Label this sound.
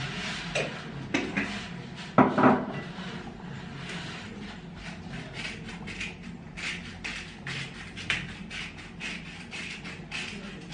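frying pan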